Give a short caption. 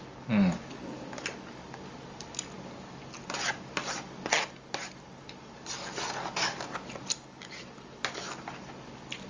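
Chewing and crunching on a breaded, deep-fried pork cutlet, in irregular clusters of short crisp crunches with pauses between.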